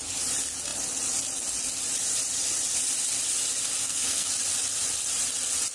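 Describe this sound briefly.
Chicken pieces sizzling as they fry in hot oil in a ceramic-coated pan on an induction cooktop.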